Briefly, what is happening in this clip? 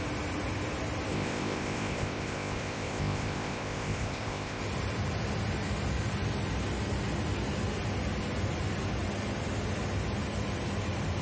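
Water from a pipe gushing strongly down a concrete channel: a steady, loud rush of running water close to the microphone.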